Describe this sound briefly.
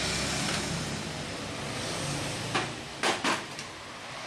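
Knocks, clicks and clatter of metal tools and a case being handled and lifted out of a wooden packing crate.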